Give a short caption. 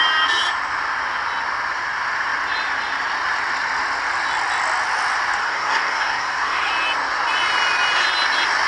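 Steady hubbub of road traffic and a crowd.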